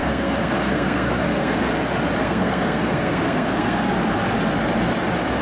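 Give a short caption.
Self-propelled corn harvester running in a maize field.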